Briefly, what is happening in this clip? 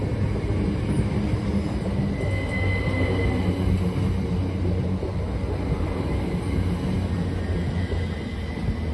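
Great Northern Class 387 electric multiple unit pulling out of the platform and running past, a steady low rumble of wheels on rail mixed with a faint motor whine.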